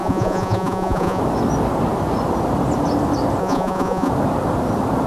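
Steady outdoor background noise with faint, scattered high chirps of small birds.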